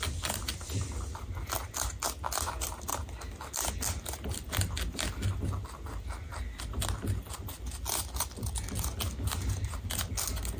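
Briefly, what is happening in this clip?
Two baby rabbits chewing and tearing cabbage leaves: faint, irregular crunching made of many small quick clicks.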